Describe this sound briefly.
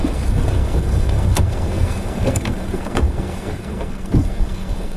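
Wind buffeting the microphone and water slapping against the hull of a bass boat, with scattered small knocks and a steady low hum.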